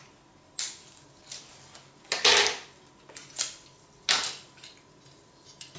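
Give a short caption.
Thin aluminium parts of a Trangia 25 cookset being handled and fitted together as the gas burner goes into the stove's windshield holder: repeated light clinks and knocks of metal on metal and on the table.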